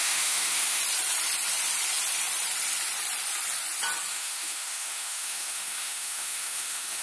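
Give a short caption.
Boiled mutton tipped into hot oil in a pan: a loud sizzle starts suddenly as the wet meat goes in and carries on steadily, easing slightly as it fries.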